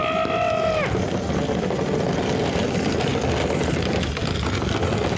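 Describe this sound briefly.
Battery-powered Tonka Climb-Overs toy Jeep running along its plastic track, its small electric motor whirring steadily with light plastic clicks.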